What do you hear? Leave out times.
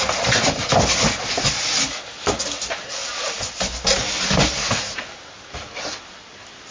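Cardboard box and packaging being handled and opened: flaps scraping and rustling, with a run of irregular knocks and thumps.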